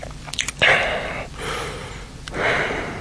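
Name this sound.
breathing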